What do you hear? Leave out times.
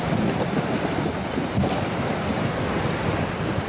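Tsunami floodwater rushing in a steady wash through debris and fishing floats, mixed with wind buffeting the microphone.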